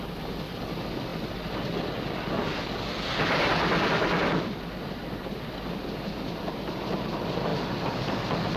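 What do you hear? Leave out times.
Steam locomotive chuffing.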